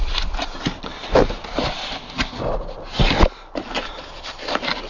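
Hands and tools working on a van's cab door panel: irregular knocks, clicks and scrapes. The loudest knocks come about one and a half seconds in and again just after three seconds.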